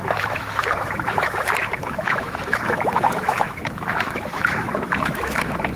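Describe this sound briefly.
Kayak paddle strokes on calm water: the blades dipping, splashing and dripping in an irregular patter.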